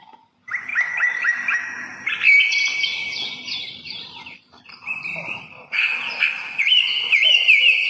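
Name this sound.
bird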